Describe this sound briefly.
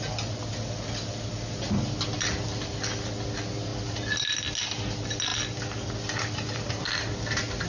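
Cutlery and dishes clinking in several short clatters, with ringing metal or china tones.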